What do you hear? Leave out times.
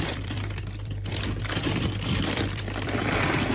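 Cereal hoops poured from a plastic bag into a bowl.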